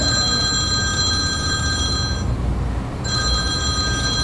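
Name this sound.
telephone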